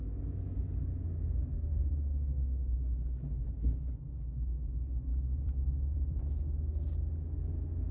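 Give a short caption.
Steady low rumble of a moving vehicle.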